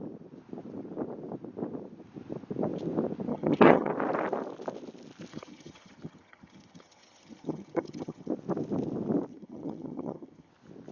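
Gusty wind buffeting the microphone, mixed with irregular crunching on gravel. The loudest burst comes about three and a half seconds in.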